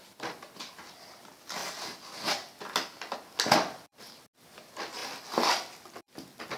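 Toy car packaging being rustled and torn open by hand, in irregular crinkling bursts with a few louder crackles.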